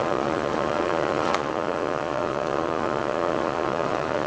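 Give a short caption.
Variable-speed belt grinder running steadily while a knife's rough handle material is ground down against the belt.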